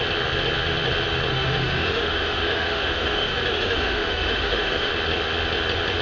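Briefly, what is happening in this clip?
Novarossi .57 two-stroke glow engine of a Raptor 50 RC helicopter running steadily on the ground, its sound shifting slightly a few times.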